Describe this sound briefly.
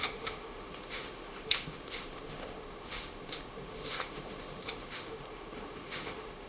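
A man chewing a mouthful of kebab meat: quiet mouth clicks and smacks.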